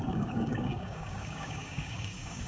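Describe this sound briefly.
Scuba regulator exhaust: a diver breathing out underwater, bubbles gurgling past the regulator in two long bursts.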